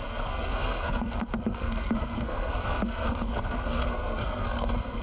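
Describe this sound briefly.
Steady rushing of a moving dog sled, its runners scraping and hissing over packed snow, with wind rumbling on the microphone.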